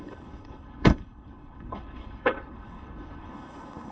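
A car door shuts with a solid thump about a second in, then a car horn gives one short chirp about two and a half seconds in, over a low steady outdoor background.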